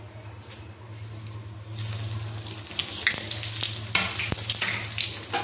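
Cumin seeds and dried red chillies dropped into hot oil in a kadhai, tempering for a tadka: the oil starts sizzling about one and a half seconds in and keeps crackling with sharp pops as the seeds fry.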